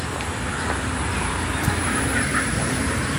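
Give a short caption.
Road traffic running past.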